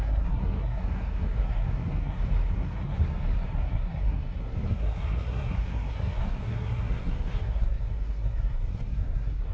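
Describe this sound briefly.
Cabin sound of a 2018 Volvo XC90 D5 on the move: the steady low drone of its four-cylinder twin-turbo diesel engine under tyre and road rumble. The road noise swells and fades several times.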